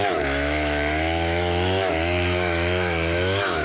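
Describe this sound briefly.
Stihl MS070 two-stroke chainsaw running loud, its engine pitch wavering.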